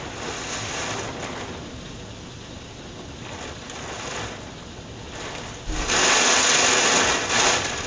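Heavy thunderstorm rain hissing steadily. About two-thirds of the way in, a sudden loud rushing burst lasts about a second, then dies down in fluttering surges.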